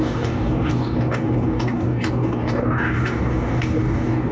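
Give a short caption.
Close-up chewing and biting of a grilled ham-and-egg sandwich, with frequent short wet mouth clicks and smacks. A steady low hum runs underneath.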